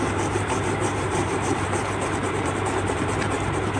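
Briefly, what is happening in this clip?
Toothbrush bristles scrubbing over a TV panel's circuit board: a steady, rough brushing.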